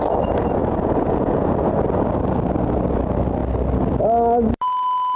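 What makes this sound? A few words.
traffic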